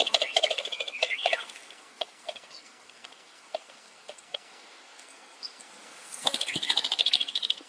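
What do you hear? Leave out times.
Copper pheasant calling.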